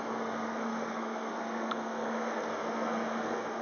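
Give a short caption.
Steady electric hum with a constant low tone over an even rushing noise: the onboard equipment of a Kintetsu limited-express train standing at the platform, running without change.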